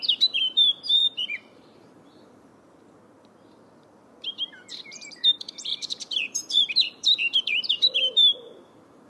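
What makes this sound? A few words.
songbird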